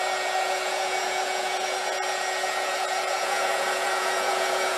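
Small handheld craft heat gun running steadily, a constant whine over the rush of blown hot air, drying wet Mod Podge on decoupaged scrapbook paper.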